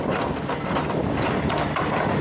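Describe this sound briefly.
Komatsu PC400 hydraulic excavator's six-cylinder diesel engine running steadily under load as it digs and swings.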